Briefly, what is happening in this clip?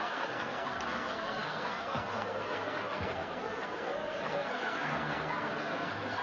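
A studio audience laughing steadily: continuous, many-voiced laughter and chuckling that swells at times.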